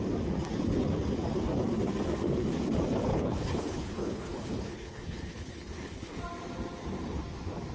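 Wind buffeting the microphone over surf on an open beach, a heavy rumble that eases about halfway through. A few faint held tones sound in the second half.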